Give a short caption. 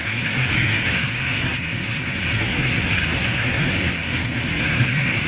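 Yamaha Raptor 700's single-cylinder four-stroke engine running steadily under load at cruising speed, with no marked revving or gear changes.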